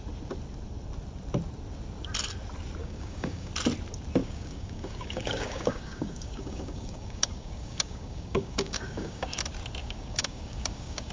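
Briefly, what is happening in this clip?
Kayaks moving on still water: scattered light knocks and splashes from paddles and hulls over a low, steady rumble.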